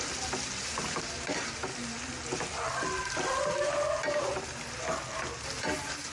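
Whole shrimp sizzling in butter in a nonstick frying pan while a wooden spatula stirs them, knocking sharply against the pan about four times, with a squeaky scrape about halfway through.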